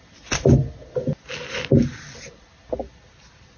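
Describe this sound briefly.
Irregular dull knocks and taps on a wooden chopping board as a spoon spreads soft cheese and toppings are set on schiacciata bread. They come in clusters.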